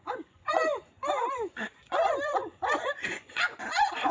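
Two people making wordless caveman-style yelps and shouts, a rapid run of short, high, arching calls one after another.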